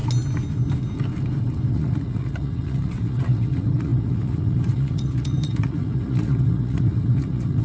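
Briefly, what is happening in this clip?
Steady low rumbling drone of a pellet smoker running with its lid open.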